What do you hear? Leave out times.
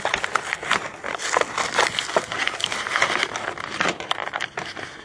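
Plastic packaging of a screen-cleaning kit crinkling and crackling as it is handled and unwrapped, with many sharp snaps.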